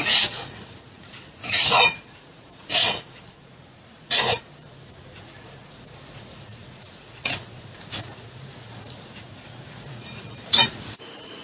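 Flour-dredged pieces of pork liver shaken in a metal mesh sieve to knock off excess flour: four short shakes about a second and a half apart, then a few fainter clicks.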